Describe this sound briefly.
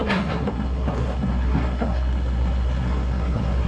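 CAT D3 Next Gen dozer's engine running as it pushes dirt.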